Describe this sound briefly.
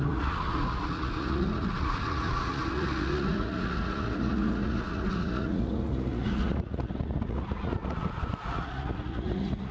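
Nissan S13's turbocharged SR20DE four-cylinder engine revving up and falling back again and again while drifting, heard from inside the cabin. Tyres squeal through three long slides.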